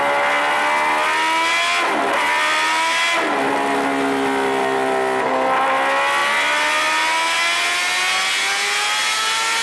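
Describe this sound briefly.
Kawasaki Ninja H2R's supercharged 998 cc inline-four running hard on a dyno, loud throughout. The revs climb in long rising sweeps and fall sharply, again and again.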